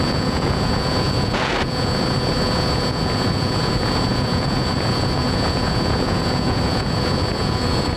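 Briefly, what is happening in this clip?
RC airplane's motor and propeller running steadily in flight, heard from a camera on board: a thin high whine over rushing air.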